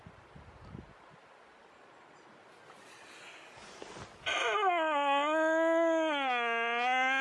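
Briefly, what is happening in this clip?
Red deer stag roaring in the rut.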